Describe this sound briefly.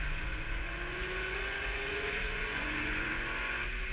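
Dodge Viper ACR's 8.4-litre V10 under hard acceleration on track, heard from a low front-splitter mount under heavy wind and road rush. The engine note climbs several times and falls back between pulls as the car shifts and brakes.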